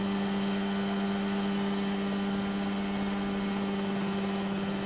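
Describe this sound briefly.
Mosquito ultralight helicopter's engine and rotor running steadily in a hover: a loud, even drone that holds one pitch throughout.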